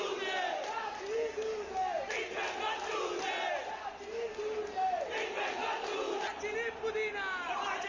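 Football stadium crowd chanting: many voices repeating the same rising-and-falling call about once a second. A few higher rising shouts rise over the chant near the end.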